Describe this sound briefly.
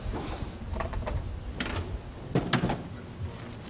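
Hard plastic Hilti tool case being shut and moved: a scattering of sharp plastic clicks and knocks as the lid closes, its latches snap and the case is set down.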